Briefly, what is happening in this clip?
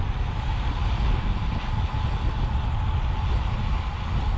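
Wind rushing over the microphone of a camera on a road bike ridden fast, a loud steady rumble, with a thin steady whine running under it.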